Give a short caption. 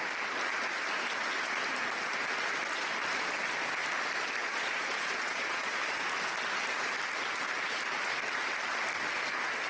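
Audience applauding.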